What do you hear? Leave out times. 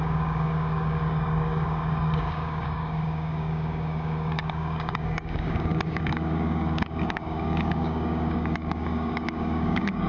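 Single-engine Cessna's piston engine and propeller droning steadily, heard inside the cabin in flight.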